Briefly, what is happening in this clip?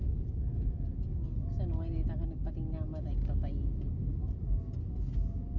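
Steady low rumble of a car's engine and tyres heard from inside the cabin while driving slowly on a paved town road, with a few sharp knocks and rattles from bumps.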